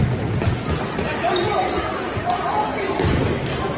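Futsal ball being kicked and bouncing on an indoor court, echoing in a large sports hall: a thud right at the start and another about three seconds in, with players' shouts in between.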